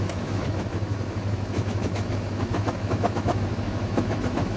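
Soft rustling and scattered light taps of sofa cushions being handled and dusted, over a steady low hum.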